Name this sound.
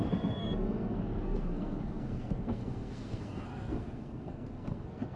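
outboard motor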